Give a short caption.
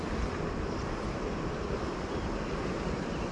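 Steady outdoor noise of wind buffeting the microphone, over the sound of the river's water.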